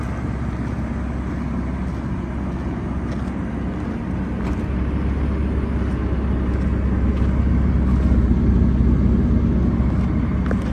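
Ford F-150's 3.5-litre V6 idling steadily, growing a little louder about halfway through and easing back near the end.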